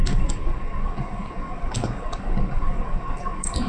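Computer keyboard keys clicking irregularly as code is typed, a few scattered keystrokes.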